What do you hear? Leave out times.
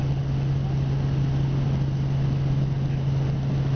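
Helicopter in flight, heard from on board: a steady, loud drone of rotor and engine with a strong low hum held unbroken throughout.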